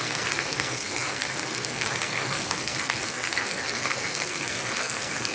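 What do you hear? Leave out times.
Heavy rain pouring onto a paved lane, with runoff water streaming across the wet surface; a steady, dense hiss and patter of drops.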